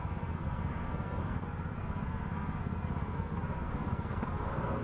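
Motorcycle engines idling in stopped traffic, a steady low rumble under general street traffic noise.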